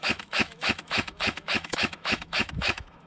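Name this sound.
airsoft gun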